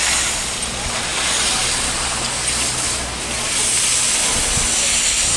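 Skis scraping and hissing across packed snow through carved turns, swelling and fading every couple of seconds. Wind rumbles on the microphone near the end.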